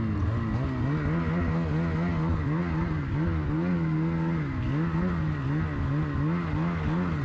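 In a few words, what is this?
snowmobile engine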